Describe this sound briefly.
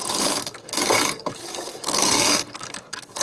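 Hand-operated chain hoist ratcheting as its chain is pulled, in about six bursts of rapid clicking with short pauses between, lifting a trailer frame.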